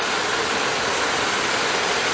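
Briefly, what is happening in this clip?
Steady rushing noise of choppy waves breaking at a river mouth, with the engines of wooden fishing boats running under it.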